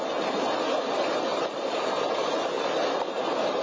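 Floodwater rushing fast down a flooded residential street, a loud, steady rushing noise.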